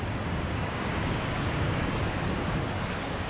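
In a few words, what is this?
wind rush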